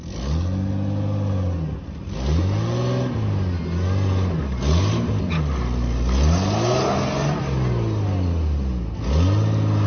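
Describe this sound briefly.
Jeep Cherokee XJ engine under load on a rock ledge climb.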